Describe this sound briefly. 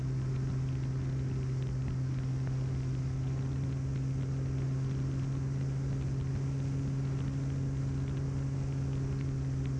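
Sunnysky 2216 1400kv brushless electric motor and propeller of an RC model airplane in flight, a steady buzzing drone picked up on board with wind rushing past.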